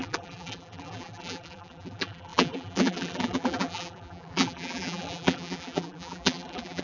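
A sharp blade cutting the inner door membrane of a Fiat 500, with the membrane being pulled back from the door: irregular crackles, clicks and rustles.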